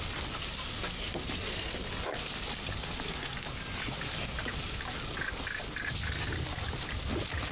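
Field sound of bullocks being yoked to a wooden bullock cart: scattered knocks, clicks and scuffs of wood, rope and hooves, with a few short calls in between, three quick high ones about halfway through.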